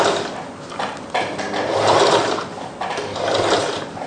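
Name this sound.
sewing machine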